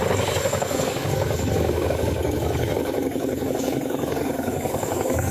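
Boeing CH-47 Chinook tandem-rotor helicopter flying low and passing close, its two rotors making a loud, fast, steady chopping beat over the engine noise.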